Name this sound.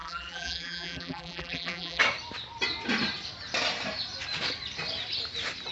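monkey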